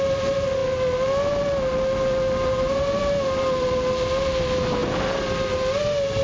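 FPV quadcopter's four 2205 2300kv brushless motors and propellers whining, heard from the onboard GoPro. The pitch holds fairly steady, dipping and rising slightly with throttle, over a rushing noise of wind and prop wash.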